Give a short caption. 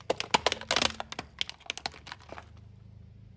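A car tyre crushing things in several bursts of crackling and cracking.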